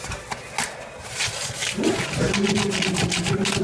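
Paper crinkling and cardboard tube being handled as decorative paper is pressed and rolled around it: a sharp tap about a second in, then a quick run of clicks and crackles in the second half over a steady low hum.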